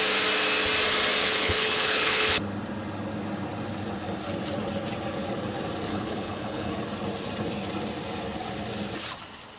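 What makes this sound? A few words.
core drill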